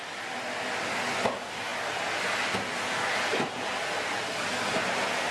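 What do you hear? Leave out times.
Henry cylinder vacuum cleaner running with a steady hiss of suction, broken by many short knocks and dips as the floor tool is pushed back and forth over a rug.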